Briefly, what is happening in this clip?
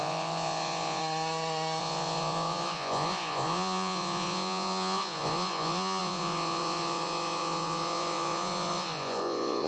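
Stihl MS 881 two-stroke chainsaw cutting through a teak log at high revs, dipping briefly and picking up again.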